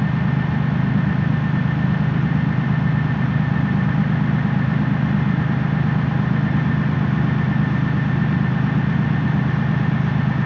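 Kioti 4010 tractor's diesel engine idling, a steady low hum that does not change.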